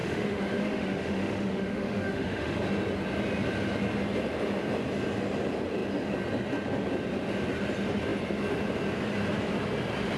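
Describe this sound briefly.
Double-stack intermodal train's loaded container well cars rolling past at steady speed: a continuous rumble of steel wheels on rail.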